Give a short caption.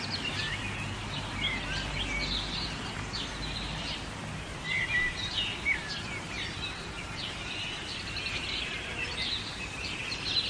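Many small birds chirping and twittering in a dense, overlapping chorus.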